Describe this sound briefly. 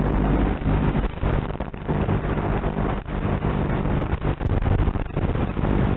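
Loud, steady electrical buzz on an analog FPV goggle DVR's audio track. Its pitch holds even as the quad's current draw swings, and it is broken by frequent crackles and brief dropouts.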